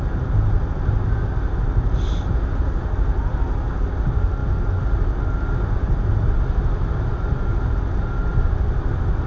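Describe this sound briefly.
Steady low rumble of road and engine noise inside a moving car.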